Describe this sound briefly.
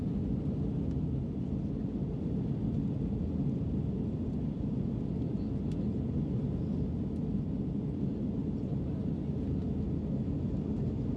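Cabin noise inside an Airbus A321 in flight: the engines and rushing air make a loud, deep, even roar that does not change.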